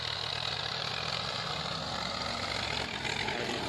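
Swaraj 960 tractor's diesel engine running steadily under load as it pulls a disc harrow through dry soil, getting louder near the end.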